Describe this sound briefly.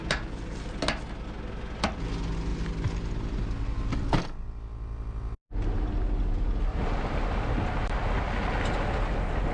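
Four-wheel drive's engine running, heard from inside the vehicle.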